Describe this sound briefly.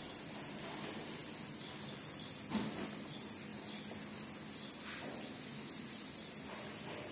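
Crickets chirping in a continuous high-pitched trill, with a few faint knocks now and then.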